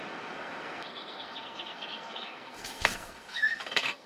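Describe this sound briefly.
Outdoor forest ambience: a steady hiss with small birds chirping in quick short notes.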